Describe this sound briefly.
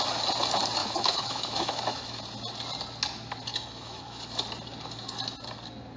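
Aftermath of a car collision heard from inside the car.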